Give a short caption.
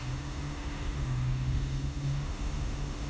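A detailing machine running, giving a loud, steady hiss of a jet over a low hum.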